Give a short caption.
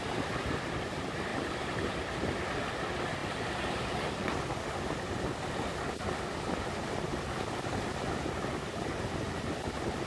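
MS Sunnhordland under way.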